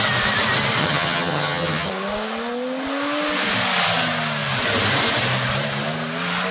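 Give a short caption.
Ferrari 250 GTO V12 engine revving as the car accelerates away.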